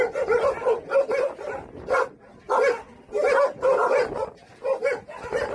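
Jindo dog barking in a quick run of short barks, several a second, with a brief pause partway through; it cuts off abruptly near the end.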